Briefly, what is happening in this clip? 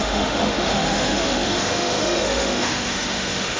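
Bench grinder running while a steel commercial mower blade is held against the grinding wheel to sharpen its cutting edge. There is a steady motor hum under a harsh grinding noise.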